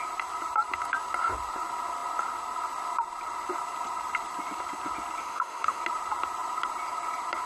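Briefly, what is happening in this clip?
Muffled underwater ambience picked up by a camera sealed in its housing: a steady hum, scattered sharp clicks and ticks at irregular intervals, and a few short low thuds.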